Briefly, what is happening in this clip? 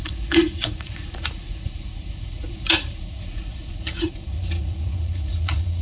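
Irregular small clicks and taps from handling a TV panel's ribbon cables and their connectors while they are cleaned with an alcohol swab.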